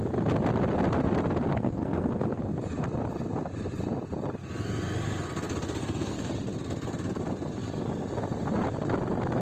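Yezdi Adventure's single-cylinder engine running on the move with wind rush over the microphone, the motorcycle easing off and slowing on a rough road.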